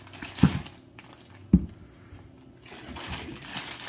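Plastic bag of potatoes rustling as a hand digs through it, with two dull knocks about a second apart as potatoes are set down on the table.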